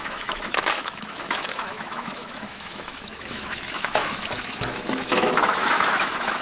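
Water pouring from a tap into a large metal basin while hands swish and rub snails in the water, with sharp clicks of snail shells knocking together here and there; the splashing grows louder near the end.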